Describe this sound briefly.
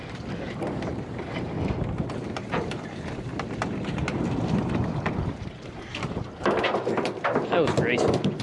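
Open-deck boat noise: wind on the microphone over a steady low engine hum, with indistinct voices of people nearby.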